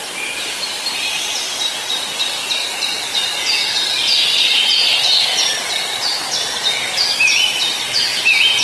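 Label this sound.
songbirds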